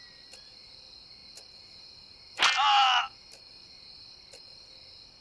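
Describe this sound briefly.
Crickets chirring steadily.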